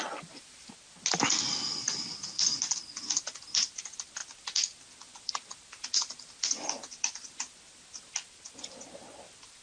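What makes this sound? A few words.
computer keyboard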